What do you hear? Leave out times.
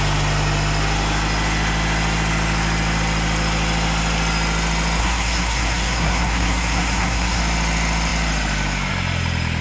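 1985 Ford Escort RS Turbo Series 1's turbocharged 1.6-litre four-cylinder engine started from cold.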